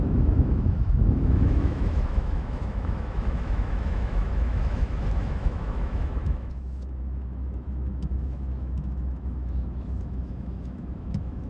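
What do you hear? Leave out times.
Cars driving along a road.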